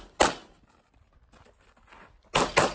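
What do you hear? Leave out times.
Walther PPQ M2 Q5 Match pistol fired in quick strings of two to six shots, with short pauses between groups, about eighteen shots in all. Steel targets clang with a brief ring on some of the hits.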